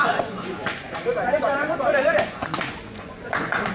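Several sharp cracks of a sepak takraw ball being kicked in play, with shouting voices between them.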